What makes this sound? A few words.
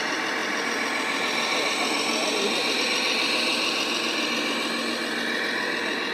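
RC truck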